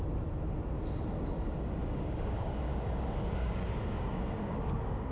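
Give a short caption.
Steady low rumble of wind and traffic noise on a moving camera's microphone.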